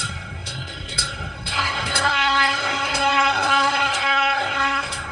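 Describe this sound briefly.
The classic mechanical warning bell of an AŽD 71 level crossing rings in a steady, even rhythm of strokes while the warning is active.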